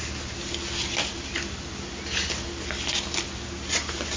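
Paper banknotes faintly rustling and flicking as they are pulled from a tray and counted into a stack, with a sharper flick about a second in and a cluster of rustles around three seconds in, over a steady low hum.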